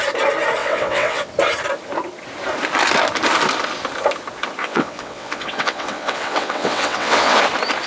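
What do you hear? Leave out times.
Camp cooking gear being handled: rustling, scraping, clicks and knocks.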